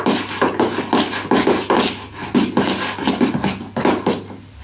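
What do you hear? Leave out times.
Metal utensil beating a runny mascarpone cream by hand in a plastic bowl.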